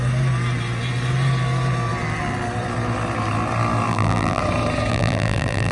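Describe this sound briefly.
Radio-controlled model racing hydroplane's small engine running at speed over the water, a steady droning note whose pitch wavers and shifts as the boat runs past.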